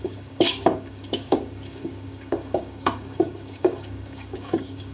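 Dal ghotni (masher) pounding and stirring thick haleem in a metal pot, knocking against the pot about two to three times a second in an uneven rhythm, as the meat and grain are mashed together.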